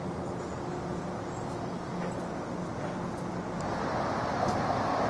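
Street traffic noise with a steady low engine hum from a city bus waiting at a light. About four seconds in the traffic grows louder as vehicles drive past.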